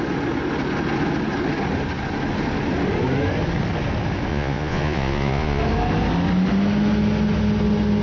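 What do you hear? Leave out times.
Claas Arion 530 tractor engine running steadily while mowing grass with disc mowers, heard from the front-mounted mower.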